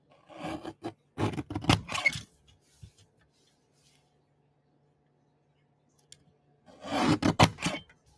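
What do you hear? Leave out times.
Paper trimmer cutting cardstock, with the card and tool being handled: several separate short scraping strokes.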